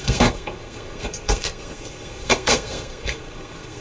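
Cardboard hobby box being handled and turned in the hands, giving a string of about eight sharp knocks and taps, the loudest near the start.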